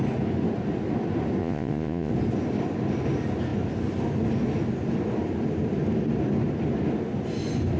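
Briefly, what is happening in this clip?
New York City subway train under way: the steady rumble of the cars running on the rails, with scattered clicks and clacks from the wheels over the track.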